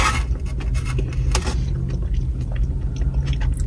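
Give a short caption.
Close-up chewing of a mouthful of cabbage casserole.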